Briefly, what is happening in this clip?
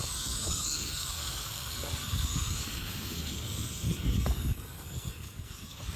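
Small electric drivetrain of a 1/12-scale FMS Willys MB RC scaler whining as it drives over sand and dirt, with the tyres crunching, under a low rumble and hiss.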